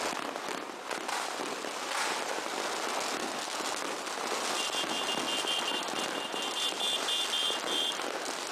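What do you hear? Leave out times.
Fireworks and firecrackers going off in large numbers, a dense, continuous crackle of pops and bangs.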